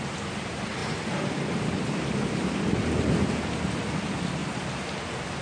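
Steady rain, with a low rumble of thunder that swells and fades about halfway through.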